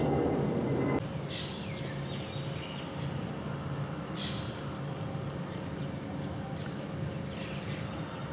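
Jet airliner engine noise from a twin-engine airliner climbing away overhead, cutting off abruptly a little over half a second in. After that, short bird chirps come every few seconds over a steady background hum.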